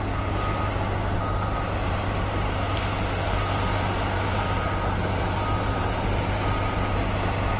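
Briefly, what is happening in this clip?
Cat 568 shovel logger's diesel engine running steadily with a low hum.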